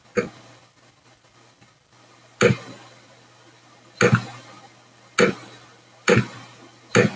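A computer mouse clicking six times, single sharp clicks spaced roughly a second apart, with a faint low hum between.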